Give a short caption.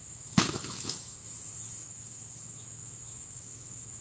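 Two roosters fighting.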